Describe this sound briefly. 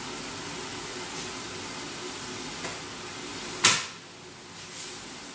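T1 downdraft dust-collector fan built into a manicure desk, running at full speed with a steady airy whoosh and a low hum.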